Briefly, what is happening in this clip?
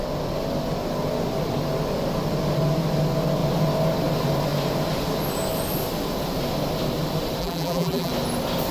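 Bukit Panjang LRT rubber-tyred people mover, a Bombardier Innovia APM 100 car, pulling out of a station and running off along its concrete guideway with a steady motor hum and tyre noise.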